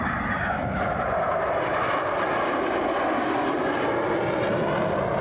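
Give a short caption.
Continuous jet noise from an F-22 Raptor's twin Pratt & Whitney F119 turbofans as the fighter banks through its display, with slow sweeping shifts in tone.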